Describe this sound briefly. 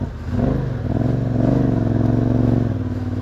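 Yamaha Ténéré 700's parallel-twin engine running under way on a dirt track.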